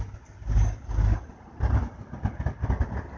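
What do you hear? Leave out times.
Freeway traffic rumbling steadily.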